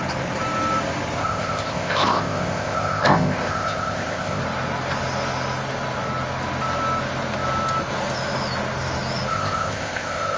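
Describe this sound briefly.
John Deere 250G excavator's diesel engine running as the machine tracks and turns, its travel alarm beeping steadily over the engine hum. A few sharp knocks stand out.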